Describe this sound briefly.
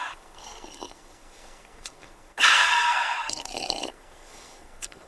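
A man drinking from a steel camping cup and breathing out hard.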